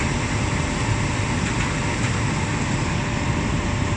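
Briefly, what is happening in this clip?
Automatic insulating-glass edge-sealing machine running, a steady mechanical hum and hiss with a faint constant tone beneath.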